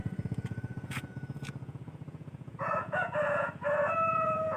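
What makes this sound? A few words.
rooster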